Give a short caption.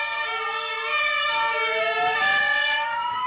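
Several fire engine sirens sounding at once as a column of fire trucks drives past.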